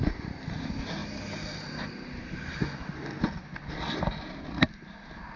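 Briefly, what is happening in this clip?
Road traffic on a wide street: a steady low rumble, with scattered sharp knocks and clicks.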